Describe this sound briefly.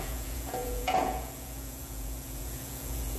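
Metal clanks as a round sheet-metal top cover is set down onto a vertical electric motor: a few sharp knocks that ring briefly.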